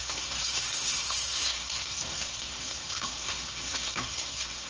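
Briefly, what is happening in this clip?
Instant ramen boiling in broth in a small pot on a gas burner: a steady bubbling hiss. Metal tongs click and tap against the pot as the noodles are stirred.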